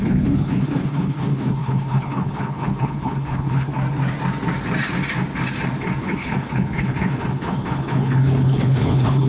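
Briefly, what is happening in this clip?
Industrial dicing machine cutting dried prunes into cubes: a fast, even mechanical clatter from the cutter over a steady motor hum.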